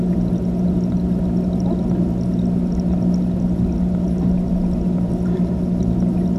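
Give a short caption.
Steady low hum of running aquarium equipment, heard underwater through a GoPro's waterproof housing.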